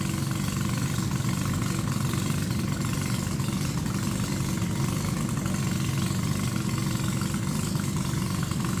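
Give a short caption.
Junior dragster engine running steadily at a low, even speed, with no clear revving.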